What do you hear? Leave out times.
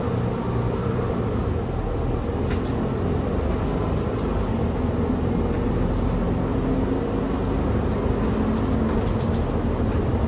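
Interior running noise of a Mercedes-Benz Citaro O530G articulated bus under way: a steady low drone from the bus's diesel engine and drivetrain, mixed with tyre and road noise.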